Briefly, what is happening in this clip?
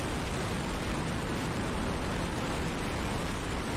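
Steady, loud wind rush over the microphone of a motorcycle cruising at about 95 km/h, with no engine note standing out.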